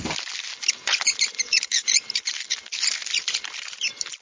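Cardboard boxes being shifted and rummaged through by hand: a quick, irregular run of light scrapes, clicks and squeaks.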